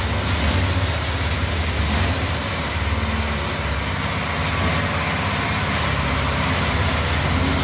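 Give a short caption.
Small engine of a cart-mounted sugarcane juice machine running steadily, driving the crushing rollers as sugarcane is fed through them.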